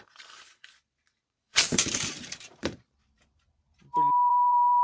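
The plastic chainsaw starter cover falls onto a tiled floor with a loud clattering crash about one and a half seconds in. Near the end come a steady beep lasting about a second and then a short burst of static hiss.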